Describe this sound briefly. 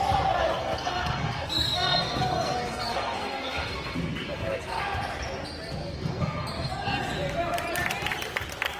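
A basketball game in a gym: a ball bouncing on the hardwood court, with many voices of players and spectators calling and talking throughout.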